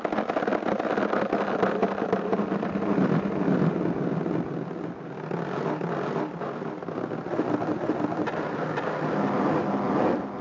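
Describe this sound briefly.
Fingers rubbing and tapping on an inflated rubber balloon held right against a microphone: a continuous, loud, engine-like rubbery rumble with many fine taps and faint squeaky tones.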